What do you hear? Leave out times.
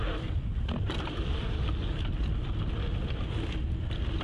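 Rocky Mountain Thunderbolt mountain bike ridden fast down a dirt jump trail, heard from a GoPro Hero 7 Black on the bike: constant wind rush on the microphone over tyres rolling and scrabbling on hard-packed dirt and the bike rattling, with a few brief lulls and an on-and-off hum.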